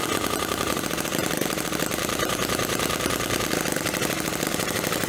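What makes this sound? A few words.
model engine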